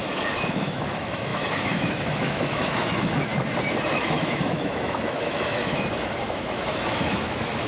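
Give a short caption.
Slow intermodal freight train of trailers on flatcars rolling past, its steel wheels clicking over the rail joints in a regular repeating rhythm over a steady rumble.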